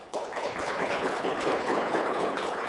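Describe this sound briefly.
Audience applauding.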